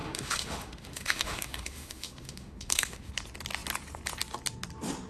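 Plastic packets of fishing jigheads crinkling as they are handled, with irregular crackles and rustles.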